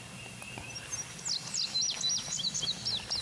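A songbird faintly singing a rapid run of short, high, falling chirps through the middle of otherwise near-silent open-air background, followed by a brief rustle near the end.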